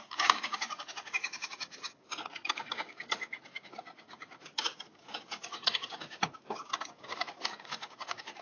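A screwdriver working out the screws that hold a desktop PC's CPU cooler: a faint, fast run of fine metallic clicks and scratches, with a few sharper clicks among them.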